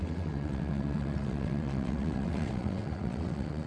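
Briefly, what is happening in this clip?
Inside a moving bus: steady engine drone and road rumble, with a few sharp knocks and rattles from the body.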